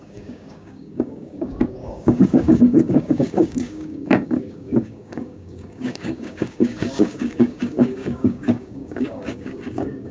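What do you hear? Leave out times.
Wet cloth napkins being scrubbed by hand against the ridged washboard of a plastic washtub.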